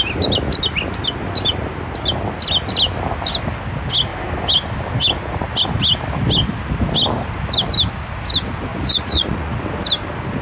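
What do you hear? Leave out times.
Northern mockingbird calling, a long run of short, sharp high notes repeated in quick pairs and small groups.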